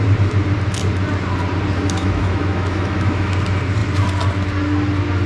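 A steady low hum, with a few light clicks and crinkles as a small clear plastic piece is handled.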